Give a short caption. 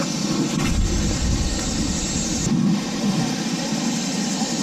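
Steady outdoor hiss with an even high-pitched drone over it, from a pond bank on a summer day.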